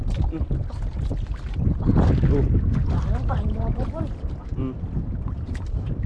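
Wind buffeting the microphone over a choppy sea, a steady low rumble, with water slapping against the hull of a small outrigger boat as a fishing net is hauled in over the side.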